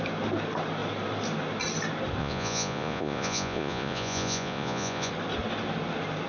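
A metal spoon scraping and clinking against a steel plate of rice several times, over a steady low hum.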